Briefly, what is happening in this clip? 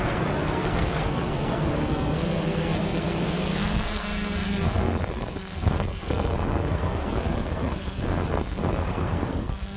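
DJI Phantom quadcopter's electric motors and propellers humming in flight, the pitch shifting as it manoeuvres, with wind buffeting the on-board microphone.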